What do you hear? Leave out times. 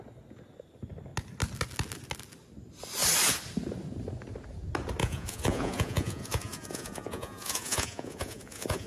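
Consumer fireworks going off.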